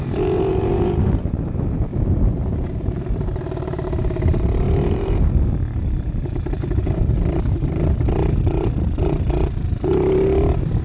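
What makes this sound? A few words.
pit bike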